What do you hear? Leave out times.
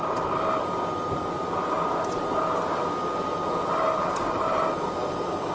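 Boring lathe cutting inside the bore of a metal roller.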